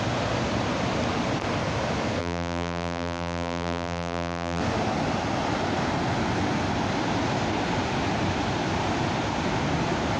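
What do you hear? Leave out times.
Muddy floodwater rushing and pouring over stepped concrete weirs in a walled river channel, a steady, unbroken rush of water: the river in spate and starting to flood.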